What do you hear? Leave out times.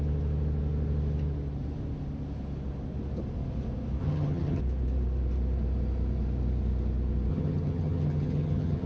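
Scania bus engine running steadily under way, its note shifting a few times.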